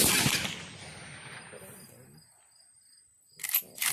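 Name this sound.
shotgun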